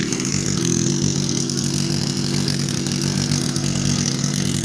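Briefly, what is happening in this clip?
An engine running steadily at an even speed, with a couple of brief knocks.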